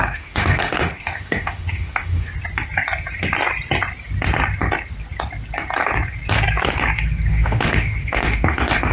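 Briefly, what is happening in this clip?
A stray cat chewing pieces of cooked veal: a quick, irregular run of wet clicks and smacks from its jaws, over a steady low rumble.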